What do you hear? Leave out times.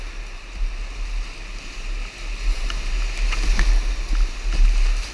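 Class III whitewater rushing and splashing around a kayak as it runs a rapid.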